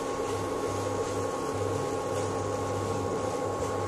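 Induction cooktop running with a steady electrical hum and the hiss of its cooling fan.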